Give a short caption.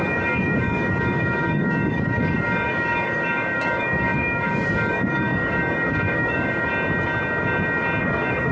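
A maintenance-of-way train of flatcars rolling over a grade crossing, its wheels rumbling and clicking on the rails.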